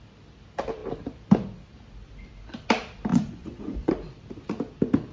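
Wooden pestle pounding steamed rice and mugwort dough in a stainless steel bowl to make mugwort rice cake, about a dozen irregular dull thuds, the loudest about a second in.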